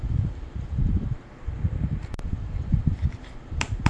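Hands handling small plastic toy make-up pieces close to the microphone, giving a low, uneven rumbling handling noise. The sound drops out briefly in the middle, and a few sharp plastic clicks come near the end.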